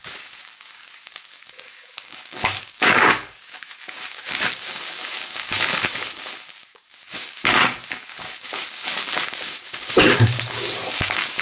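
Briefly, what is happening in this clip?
Plastic courier mailer and bubble wrap crinkling and tearing as a parcel is opened by hand and the wrapped item is unwrapped. The rustling goes on steadily.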